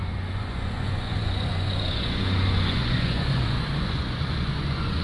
In the fishing port of Docklands, Ferry whistle